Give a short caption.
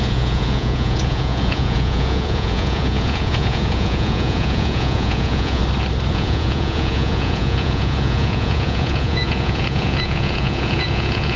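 Steady drone of a truck's engine and road noise inside the cab at highway speed.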